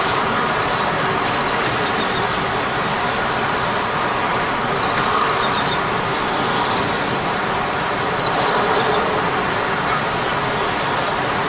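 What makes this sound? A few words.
chirping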